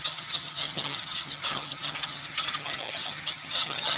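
An engine running steadily under wet concrete being tipped from a wheelbarrow and spread with a hoe, with short scraping sounds, and voices in the background.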